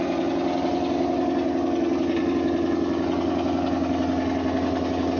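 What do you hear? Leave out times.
Car engine idling steadily.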